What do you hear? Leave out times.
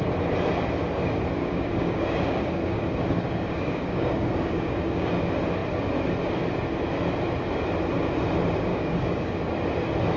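Running noise of a JR 413 series electric multiple unit, heard from inside its MT54-motored car MoHa 412-7: a steady rumble of wheels, motors and car body on the rails.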